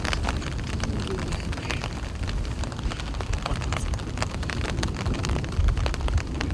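Outdoor ambience: a steady low rumble with scattered, irregular light ticks and crackles.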